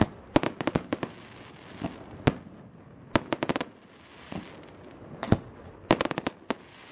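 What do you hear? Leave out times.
Fireworks display.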